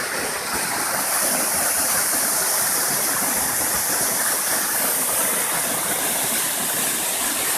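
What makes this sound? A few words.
waterfall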